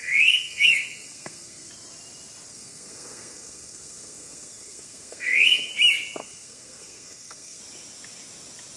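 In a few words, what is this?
bird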